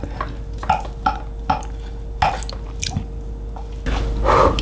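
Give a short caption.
Close-miked chewing and biting of steamed lobster meat.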